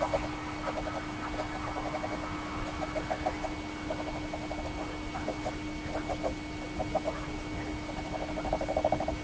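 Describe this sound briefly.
Fountain pen nib scratching across paper in quick hatching strokes, in runs of rapid scratches separated by short pauses. A faint steady hum runs underneath.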